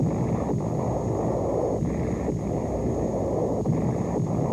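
Newsreel artillery barrage: a steady, dense low rumble of big guns firing, with no clearly separate single shots.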